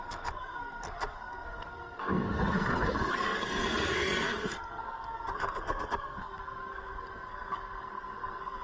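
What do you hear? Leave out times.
Scuba diver breathing underwater through an open-circuit regulator.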